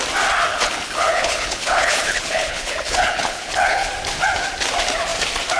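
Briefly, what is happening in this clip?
Hurried footsteps crunching on railroad track ballast.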